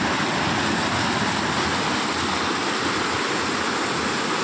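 Muddy floodwater rushing and churning into white water, a loud, steady, unbroken rush.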